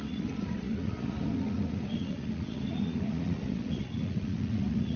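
Black-and-white cat purring steadily, a low continuous rumble while its head is stroked.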